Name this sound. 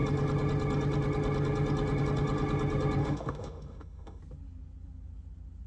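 sewing machine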